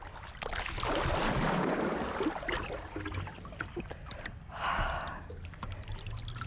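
Water splashing and sloshing right at the microphone as a swimmer moves through the spring pool, with a longer rush about a second in and a shorter one about five seconds in.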